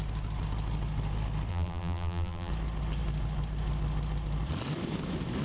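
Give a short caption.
Mercedes V8 engine of a trike running at idle.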